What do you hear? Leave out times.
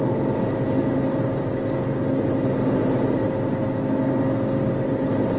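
1974 John Deere 6600 combine running steadily while harvesting soybeans, heard from inside the cab: a constant drone of engine and threshing machinery with a steady whine over it.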